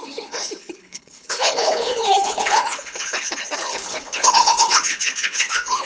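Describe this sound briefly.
A toddler laughing in repeated bouts of loud belly laughs and giggles, with short pauses between bouts.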